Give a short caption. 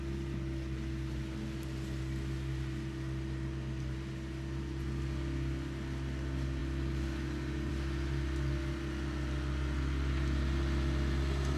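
A compact construction machine's diesel engine runs steadily.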